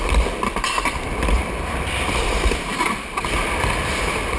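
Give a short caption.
Skateboard wheels rolling over wooden skatepark ramps, a steady rumble broken again and again by short knocks and clacks of the board and trucks.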